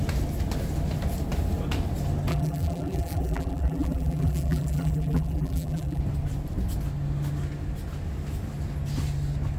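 Low steady drone of the drift-ice sightseeing ship's engines, heard inside the passenger cabin, with a steady hum under it and scattered light clicks.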